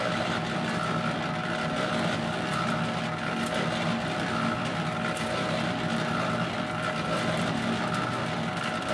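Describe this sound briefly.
Harbor Freight 3.5 cubic foot electric cement mixer running, its drum turning and tumbling a batch of concrete made of water, crushed stone, sand and Portland cement, with a steady hum.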